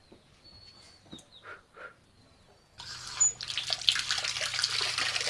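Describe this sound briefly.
A few faint bird chirps.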